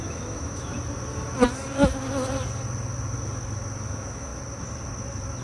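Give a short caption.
Steady buzzing hum of a honeybee colony at an open hive.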